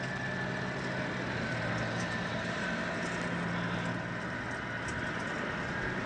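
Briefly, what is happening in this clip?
Steady idling engine sound of a 1:4-scale radio-controlled Peterbilt truck.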